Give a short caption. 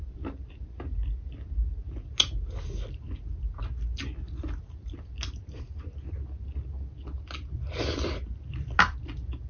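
A person chewing and biting a meal of rice, pork curry and vegetables, with frequent small crunches and clicks.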